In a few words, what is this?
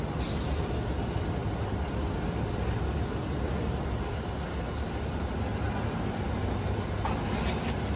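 truck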